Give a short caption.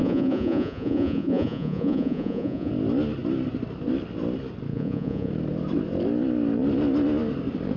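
Dirt bike engine revving up and down repeatedly as it works over a rocky trail, with scattered knocks from the bike over rocks.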